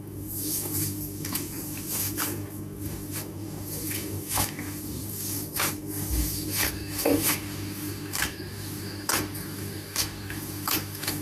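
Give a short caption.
Hands stretching, poking and squishing a fluffy blue slime on a stone countertop, making scattered soft clicks, crackles and squelches.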